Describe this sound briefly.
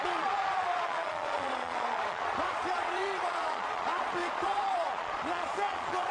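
Large stadium crowd: a dense, steady din of many voices, with individual shouts rising and falling above it.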